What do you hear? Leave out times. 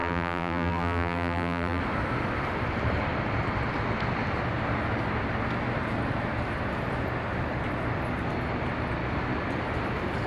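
Outdoor city street ambience with road traffic running.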